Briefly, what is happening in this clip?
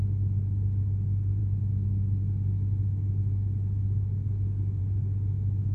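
Cabin drone of an ATR72-600's turboprop engines and propellers in the climb, heard from a seat beside the right propeller: a loud, steady low hum with a strong deep tone that holds constant throughout.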